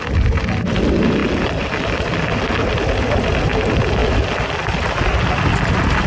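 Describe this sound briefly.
Bicycle tyres rolling over a rough forest path, a steady crackling hiss full of small ticks.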